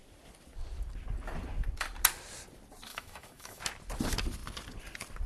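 Footsteps on a hard floor and the handling of paper sheets: scattered knocks and clicks over a low rumble, with the sharpest click about halfway through.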